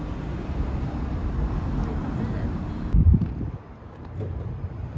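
Outdoor traffic noise with wind on the microphone. About three seconds in, the sound changes abruptly and a loud low thump is heard, followed by quieter steady street noise.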